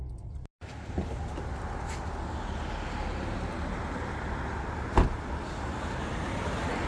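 Car driving, with steady road and wind noise that grows louder after a brief cut about half a second in. A single sharp knock sounds about five seconds in.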